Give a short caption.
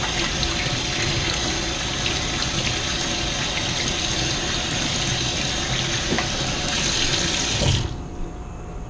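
Kitchen faucet running into a stainless-steel sink while hands are rinsed under the stream, a steady rush of water.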